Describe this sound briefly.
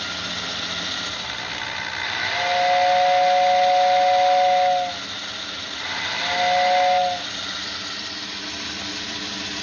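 Lionel 665 toy steam locomotive running on a roller stand with a steady whir, its tender's electric whistle blowing five two-note blasts that slide up in pitch as each starts; the fourth blast is long.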